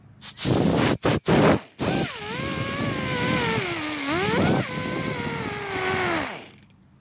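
Air-powered rotary tool with a Roloc abrasive disc, used to dress ignition points. It starts with a short noisy rush broken by two quick cuts, then runs as a steady whine. The pitch dips and recovers midway, and the tool winds down and stops about a second before the end.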